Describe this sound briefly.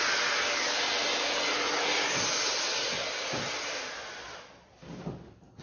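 Revlon hand-held hair dryer blowing wet acrylic paint across a canvas.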